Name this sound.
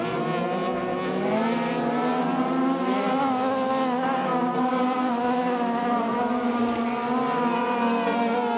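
race car engine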